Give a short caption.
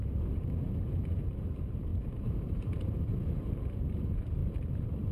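Wind buffeting the microphone of a camera on a moving mountain bike, a steady low rumble, mixed with the bike rolling and rattling over a dry dirt singletrack.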